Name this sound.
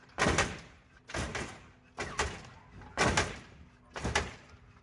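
lowrider hydraulics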